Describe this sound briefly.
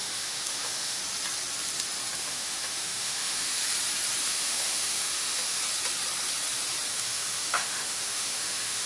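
Chopped vegetables (tomato, onion, garlic and the rest) sizzling as they sauté in a little oil in a pan: a steady frying hiss, with a couple of sharp clicks.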